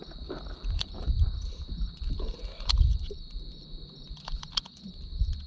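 Insects trilling steadily in a high, even tone, with a few light clicks and soft knocks from gear being handled, the sharpest about three seconds in.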